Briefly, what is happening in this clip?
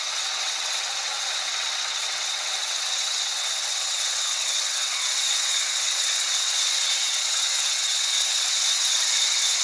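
Sawmill band saw cutting lengthwise through a large log: a loud, steady high whine over the rushing noise of the blade in the wood.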